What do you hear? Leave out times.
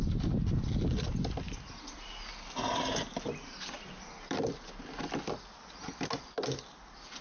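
Handling noise from moving plastic troughs and pots.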